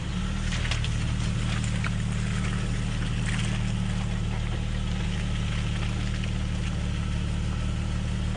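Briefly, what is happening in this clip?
Jeep Wrangler TJ engine running steadily at low revs while crawling an off-road trail. Scattered light knocks come through.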